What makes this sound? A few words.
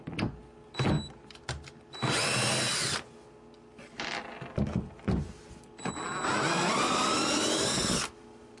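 power drill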